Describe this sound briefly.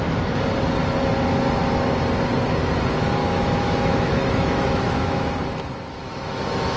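Steady drone of ship engines, with a faint hum of several steady tones under a broad rush of noise.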